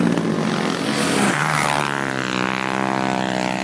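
Racing ATV engines running hard on an ice track, a buzzy engine note. The pitch drops about one and a half seconds in as a machine goes by, then holds steady.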